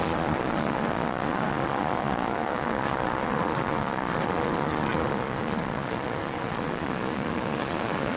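Steady road traffic noise with people's voices mixed in.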